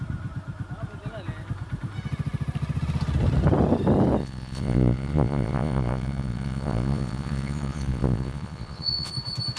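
Motorcycle engine running steadily as the bike rides along a village lane, with a high steady whine joining in near the end.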